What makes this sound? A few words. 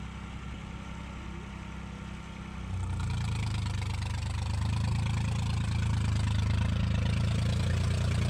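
tractor engine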